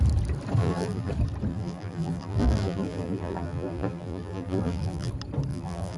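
Boat on open water: a steady low rumble with wind on the microphone, and a few short louder surges about a half, two and a half and four and a half seconds in.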